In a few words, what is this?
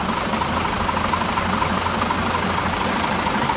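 truck engine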